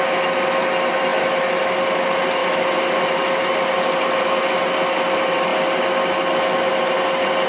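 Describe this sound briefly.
Metal lathe taking a roughing cut on an S355 structural steel bar, spindle at 630 rpm, removing a little over 2 mm of diameter. It runs steadily, a few held whining tones over an even cutting hiss as the tool peels chips off the bar.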